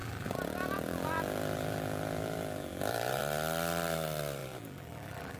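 Dirt bike engines revving while riding through deep mud. A first rev swell runs for about two seconds, then a louder one comes in suddenly about three seconds in, rising and falling in pitch before easing off.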